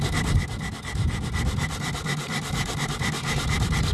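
Handheld electric sander running steadily on teak deck planks, sanding new teak bungs flush with the deck. Its motor whine and rapid buzz hold steady throughout.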